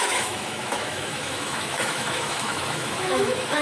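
Metal spoon clattering against a steel pot as sweet potato slices are scooped out, with a couple of light taps later. Underneath is a steady sizzle of sweet potatoes frying in oil.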